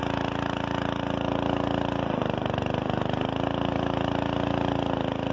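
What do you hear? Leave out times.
Manco go-kart's 5 hp flathead single-cylinder Briggs & Stratton engine running hard at a steady speed under way, dipping in speed now and then. It drives through a torque-converter belt that is worn out.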